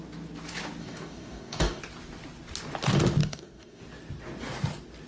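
Handling knocks as a plastic bag of frozen mixed berries is set down on a table: a light knock near two seconds, then a louder thump a little after three seconds.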